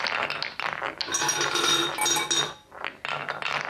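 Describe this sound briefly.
Wooden balls rolling and clattering along a wooden block marble run's carved wavy track, clicking against each other and the wood in long runs of dense rattling.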